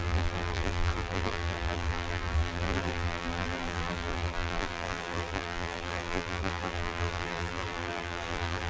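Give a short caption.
Steady rain falling through trees onto leaves and a path.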